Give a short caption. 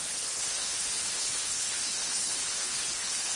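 Korean launch vehicle's 7-tonne-class kerosene–liquid-oxygen third-stage rocket engine (qualification model) firing at steady thrust on a test stand. Its exhaust makes a loud, unbroken rushing hiss, heaviest in the high end, with no change in level.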